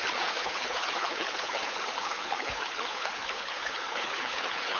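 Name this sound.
waterfall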